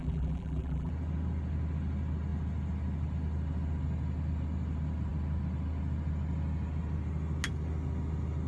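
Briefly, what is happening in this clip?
A 25-ton excavator's diesel engine running with a steady low drone, while a faint higher tone comes and goes.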